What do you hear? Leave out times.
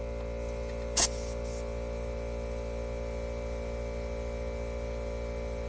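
Steady hum of a McGraw 8-gallon oil-free air compressor running while a tire is aired up through the hose.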